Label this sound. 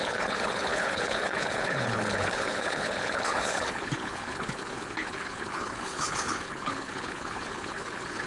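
simmering food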